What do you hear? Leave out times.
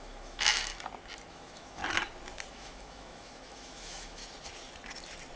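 Scattered small plastic clicks and crackles as a plastic squeeze bottle of yellow paint is handled and squeezed over a plastic tray, with a few sharper clicks among them.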